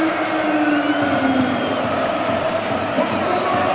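Football stadium crowd noise, a steady din of many voices, with a held tone fading out in the first second or so.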